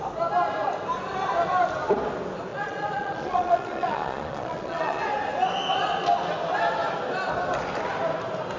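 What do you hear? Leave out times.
Several people's voices in a large hall, calling and shouting over one another with no clear words, while a wrestling bout goes on.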